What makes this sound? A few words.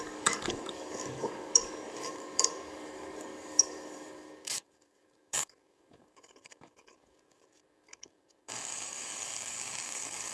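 welding arc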